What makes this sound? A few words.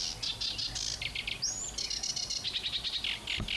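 sedge warbler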